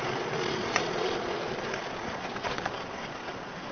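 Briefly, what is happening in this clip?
Model diesel Pullman train running along garden railway track: a steady mechanical running noise, with a few light clicks scattered through it.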